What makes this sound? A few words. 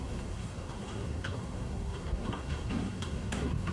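handling clicks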